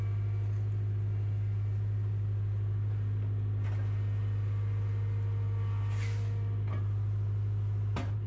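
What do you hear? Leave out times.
Engine of a compact machine fitted with The Beak concrete-removal attachment, running steadily at a constant pitch while it pries up a concrete walkway.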